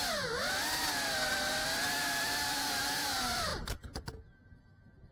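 FPV drone's motors and propellers whining steadily, dipping in pitch and rising again about half a second in as the throttle eases and comes back. About three and a half seconds in there are a few sharp knocks as the drone comes down by a person's feet, and the motor whine cuts off.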